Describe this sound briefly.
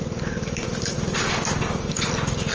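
Children chewing and eating with forks: scattered sharp clicks and smacks over a steady low hum.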